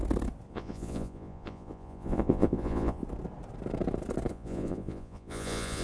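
Scrubbing and scraping paint off a small die-cast metal toy part, in short scratchy strokes. About five seconds in it turns to a steady brisk scrubbing.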